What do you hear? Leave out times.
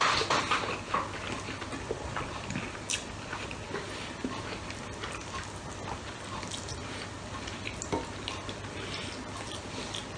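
Close-up eating sounds: metal spoon and fork clinking and scraping on a ceramic plate, with chewing of fried rice and sausage. The clinks come scattered.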